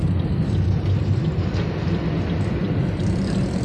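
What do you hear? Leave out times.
Steady low rumble of a moving Suzuki car heard from inside the cabin: engine and road noise.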